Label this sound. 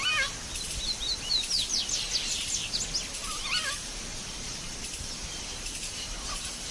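songbird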